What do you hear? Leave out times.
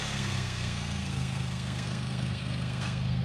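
A Korean sedan's 2.0-litre DOHC 16-valve four-cylinder engine idling steadily and smoothly on ordinary motor oil.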